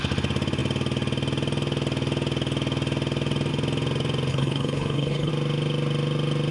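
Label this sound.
dirt bike engine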